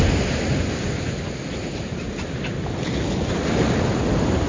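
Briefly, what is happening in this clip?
Ocean surf washing onto a beach, with wind on the microphone.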